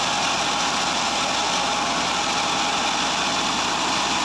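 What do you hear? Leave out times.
Combine harvester running steadily and loudly while its unloading auger pours wheat grain from the spout into a trailer.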